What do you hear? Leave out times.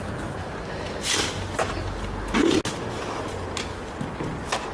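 Cookware being handled: a handful of separate knocks and clinks.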